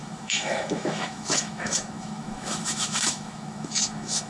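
A few faint, sharp clicks and light rustles of small hardware being handled: a screw and a black round knob or bushing turned over in the hands.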